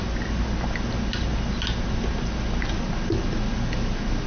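A person drinking: a few faint swallowing and mouth sounds and small clicks over a steady low hum.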